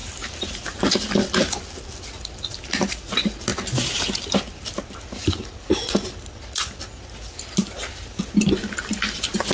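Red snow crab being eaten by hand: irregular sharp cracks and clicks of shell being broken, with chewing.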